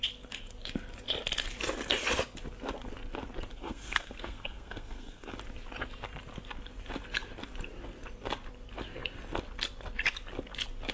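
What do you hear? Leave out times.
Close-miked eating of shell-on shrimp: many crisp bites, crunches and chewing sounds.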